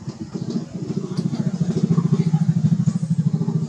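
An engine running with a rapid, even pulse, growing louder from about a second in.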